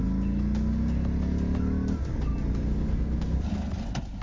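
2018 Harley-Davidson Fat Bob's 107 cubic inch V-twin pulling under acceleration, its pitch rising and then dropping back about two seconds in. A single sharp knock near the end.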